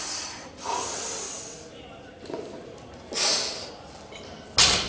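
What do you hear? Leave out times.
A man breathing forcefully in short bursts through a set of barbell deadlifts.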